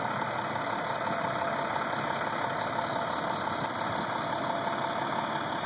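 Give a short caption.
Engine of a medium-duty truck carrying a bridge inspection lift, idling steadily.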